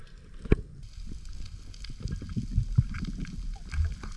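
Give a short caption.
Water sloshing and gurgling around a diver's camera at and below the sea surface, with many irregular dull low thumps and knocks.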